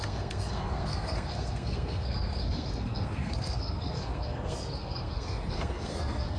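Small birds chirping repeatedly in short, high calls over a low, steady rumble.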